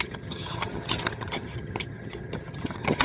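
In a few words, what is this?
paper packaging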